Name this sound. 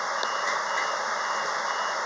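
train door alarm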